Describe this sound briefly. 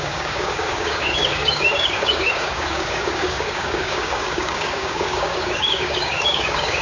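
Shallow stream running over rocks, a steady rush of water.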